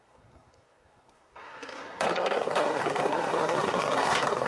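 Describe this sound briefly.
Skateboard wheels rolling on pavement.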